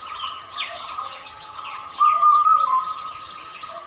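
Birds calling: a short whistled phrase of several notes that comes again about every two and a half seconds, with fainter lower notes, over a steady high pulsing trill like insects.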